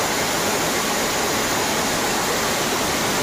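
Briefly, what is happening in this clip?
Waterfall.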